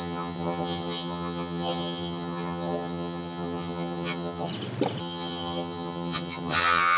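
Insects singing in one steady, unbroken high tone, with faint ticks and a brief louder breathy burst near the end.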